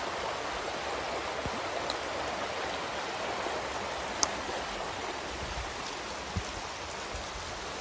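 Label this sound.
stream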